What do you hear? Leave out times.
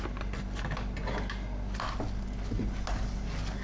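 A metal spoon scraping and clinking against a metal pot while mixing dumpling filling, in scattered irregular knocks and clicks.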